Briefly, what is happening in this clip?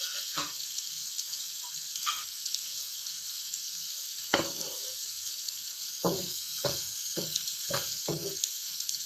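Oil sizzling steadily in a wok as tempe cubes, eggplant, anchovies and spices stir-fry.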